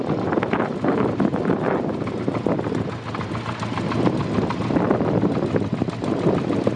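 Kawasaki Z400J's air-cooled inline-four engine idling steadily.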